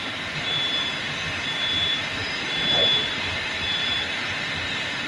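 Moscow Metro train standing at the platform with a steady hum, while a short high beep repeats about once a second; the doors slide shut with a brief thud about three seconds in.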